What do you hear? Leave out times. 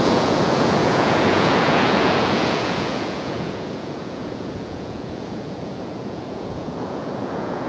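Ocean surf breaking on a sandy beach.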